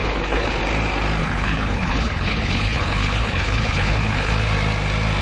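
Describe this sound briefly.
MV Agusta F4 RR 1078's inline four-cylinder engine idling steadily with the bike standing still, with no revving.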